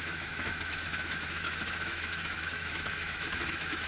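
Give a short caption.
Bobcat skid-steer loader's diesel engine running steadily, heard from inside the cab.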